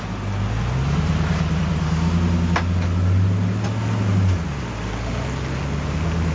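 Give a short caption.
Four-wheel-drive engines working up a rutted sandy track.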